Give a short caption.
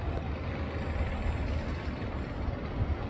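Steady low outdoor rumble, with faint higher tones running over it.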